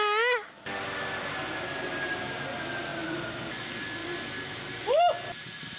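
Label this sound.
human voice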